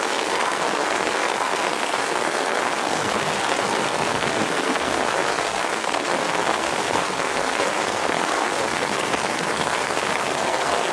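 Heavy rain falling steadily, an even, dense hiss that holds at the same level throughout.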